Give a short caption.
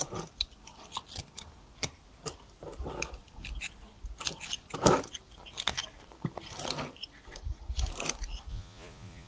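Scattered small metallic clicks and scrapes as fingers work a vintage petrol lighter's insert, pushing the flint spring into the flint tube and turning the flint screw back in.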